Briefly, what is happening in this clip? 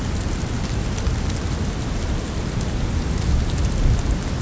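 Steady rainfall: an even hiss.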